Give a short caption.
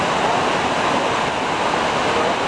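Rushing whitewater of a cascading mountain stream below waterfalls, a steady dense roar.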